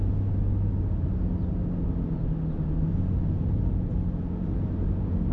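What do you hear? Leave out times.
Car driving along a road: steady engine and road rumble.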